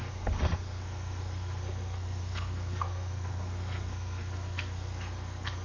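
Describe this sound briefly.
Swallowing.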